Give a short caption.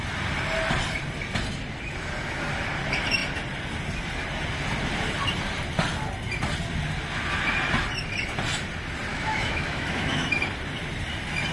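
Container flat wagons of a freight train rolling past: a steady low rumble of the wheels on the rails, with irregular clicks and knocks over the rail joints and scattered faint high squeaks from the wheels.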